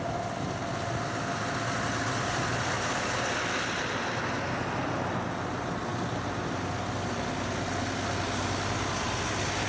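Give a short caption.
Heavy diesel trucks in convoy driving past one after another, engines running over tyre and road noise. The sound swells each time a truck goes by.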